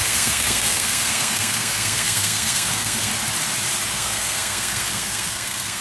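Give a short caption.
Model train running on the layout's track.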